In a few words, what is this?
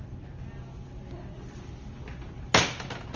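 store ambience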